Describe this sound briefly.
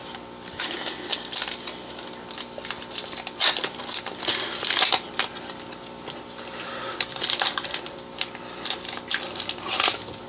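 Foil wrapper of a trading card pack crinkling and tearing as it is pulled open by hand, in irregular sharp crackles.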